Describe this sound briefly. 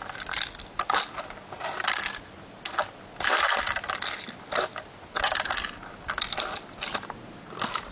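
Beagle biting and pawing a hanging plastic drinks bottle.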